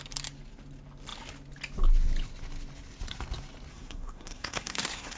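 Close-miked eating of a fast-food burger and fries: scattered chewing and biting clicks, with a low thump about one and a half seconds in and paper wrapper rustling near the end.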